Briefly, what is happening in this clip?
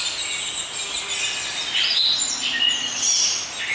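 Forest songbirds singing and calling, many short whistled notes that often slide downward, overlapping one another over a faint steady hiss.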